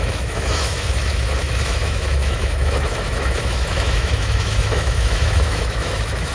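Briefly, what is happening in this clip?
Wind rumbling on the microphone.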